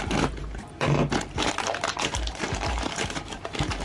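Thin clear plastic bag crinkling as it is cut open and handled, with a sharp click about a second in.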